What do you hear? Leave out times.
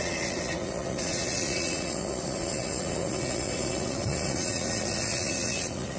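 Handheld electric chainsaw-chain sharpener running.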